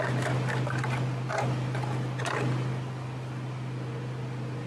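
A brush or small roller clicking and scraping in a cut-off plastic bottle of fibreglass resin as it is loaded to spread over fibreglass tape, a handful of short strokes in the first two and a half seconds. A steady low hum runs underneath.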